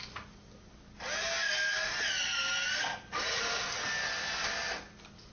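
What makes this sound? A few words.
electric motor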